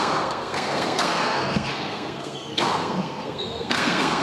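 Squash rally: a squash ball being struck by rackets and hitting the court walls, four sharp hits about a second apart, echoing in a large hall.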